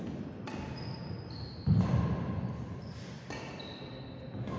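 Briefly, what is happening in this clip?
Badminton rally.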